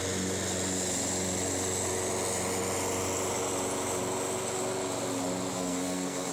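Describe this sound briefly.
Craftsman walk-behind rotary lawn mower's small single-cylinder engine running steadily as it is pushed through tall grass, its note shifting slightly with the load.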